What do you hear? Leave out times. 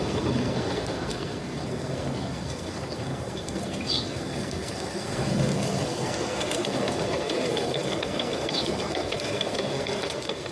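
G-scale model train, a 20-ton diesel locomotive pulling ore hopper cars, rolling along garden railway track.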